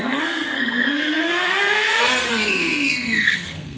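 Kawasaki stunt motorcycle's engine revving up and down while its rear tyre squeals against the paving. The squeal holds steady for about two seconds, then slides down in pitch as the revs drop, and the engine is blipped sharply up again at the end.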